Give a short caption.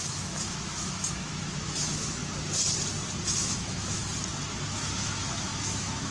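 A steady low engine hum runs throughout, with several brief high-pitched sounds scattered over it.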